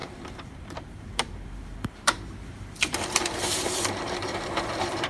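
Epson M200 inkjet printer's mechanism running its print-head cleaning cycle. A few separate clicks come first; then, a little past halfway, a motor runs with a steady hum and a rapid clicking rattle for about two seconds and stops abruptly.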